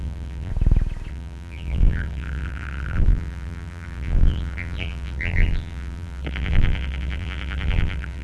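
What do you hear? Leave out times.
Night ambience.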